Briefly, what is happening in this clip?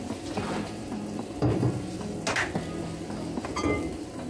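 Kitchenware knocking and clinking: a cooking pot and oil bottle handled on a gas stove's grate.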